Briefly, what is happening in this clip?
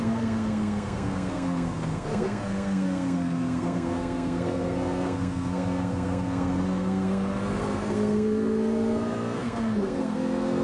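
Toyota MR2 race car's four-cylinder engine heard from inside the cockpit, held at high revs under load.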